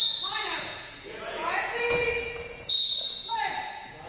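A referee's whistle, blown twice about three seconds apart: each a sharp, high, steady blast that rings on in the gym.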